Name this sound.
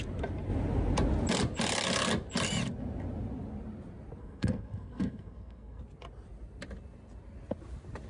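power tool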